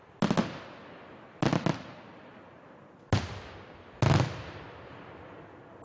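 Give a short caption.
Aerial firework shells bursting.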